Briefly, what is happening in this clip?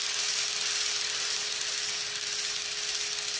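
Model E657 series train running past on the layout.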